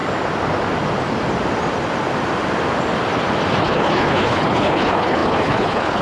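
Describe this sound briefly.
Small sea waves washing onto a sandy beach.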